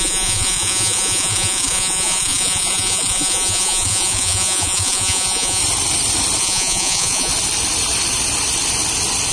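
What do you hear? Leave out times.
Water rushing steadily over an overflowing check dam.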